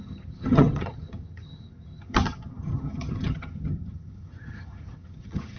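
A few knocks and clunks from a bedside-table drawer being handled, the loudest a dull thump about three and a half seconds in.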